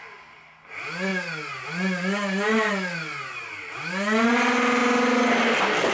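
Nerf Rival Nemesis flywheel motors revving up and winding down in several short revs, then spun up and held at full speed for about two seconds. Near the end the whine turns rough and rattling as the blaster starts firing balls.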